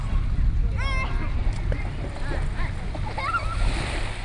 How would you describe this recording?
Tourist, Sitting on the beach, Sound of the waves, Hot weather